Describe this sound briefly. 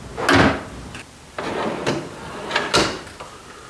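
Drawers being slid in and out of a melamine tool chest on metal drawer slides. It is a string of irregular short sliding runs, each ending in a knock as a drawer shuts.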